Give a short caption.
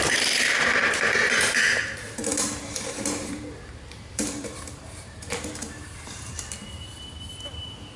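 A large milk-formula tin pushed and rolled over a tiled floor.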